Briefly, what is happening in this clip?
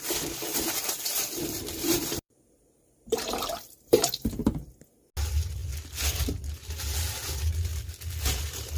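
Thawed chicken thigh meat handled with a thin plastic-gloved hand in a stainless steel bowl: wet squishing, plastic rustling and scattered clicks and knocks.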